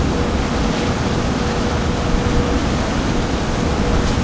Europa - Fairy to Norway
The recording is of an engine, that is not only nice to listen to but also makes quite a show, as it pumps alot of Water into the air.